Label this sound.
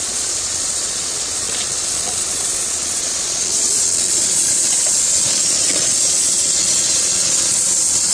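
pressure cooker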